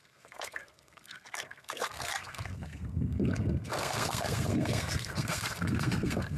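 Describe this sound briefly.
Shallow river water splashing and sloshing as a released boga thrashes in it and swims off.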